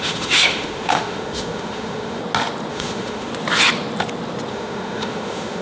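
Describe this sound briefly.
Hands rolling and handling soft bread dough on a wooden cutting board: scattered soft pats, taps and light scrapes.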